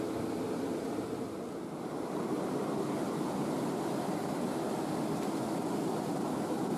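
Fast-flowing river rushing over rocks: a steady, even rush of churning water.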